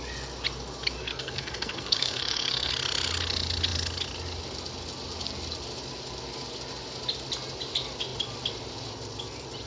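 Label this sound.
bird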